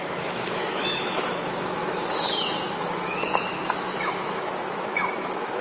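An insect's steady, evenly pulsing high chirp under a hiss of outdoor background noise, with a few short whistled bird calls, one sliding down in pitch about two seconds in, and a few light clicks.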